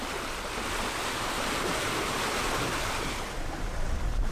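Sea water rushing and splashing past the hull of a Hunter 33 sailboat under sail, a wash that swells up and fades away about midway. Wind buffets the microphone, with low rumbling that grows near the end.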